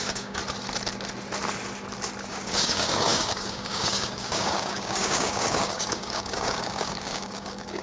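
Aluminium foil crinkling and crumpling as it is folded and pressed tightly around a large piece of meat by gloved hands, in irregular rustles throughout.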